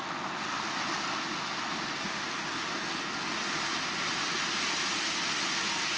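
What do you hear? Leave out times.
Claas Lexion 770 combine harvester running under load while harvesting grain maize: a steady roar of engine and threshing gear.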